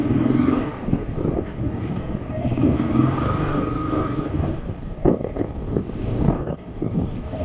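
Single-cylinder Honda CRF300 motorcycle engine running at low speed as the bike is ridden slowly and brought to a stop, its note rising a little in the middle. A few sharp knocks come in the second half.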